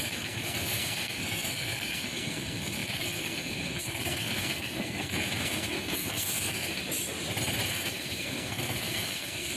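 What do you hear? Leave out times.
Freight train of covered hopper and tank cars rolling past, its steel wheels clattering over the rail joints in a steady, regular rhythm.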